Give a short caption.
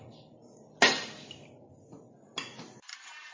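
Metal spatula scraping and clanking against a wok as cooked food is scooped out onto a plate.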